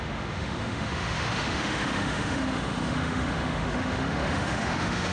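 Street traffic running steadily, with a motor scooter's engine passing and growing louder toward the end.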